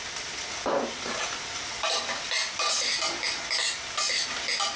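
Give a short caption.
Rice being stirred in a metal saucepan on the hob, over a steady sizzle from the pan.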